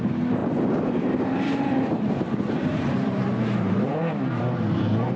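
Autocross car engines revving hard, with the pitch rising and falling repeatedly as the cars accelerate and lift through a dirt-track corner. More than one engine is heard at once.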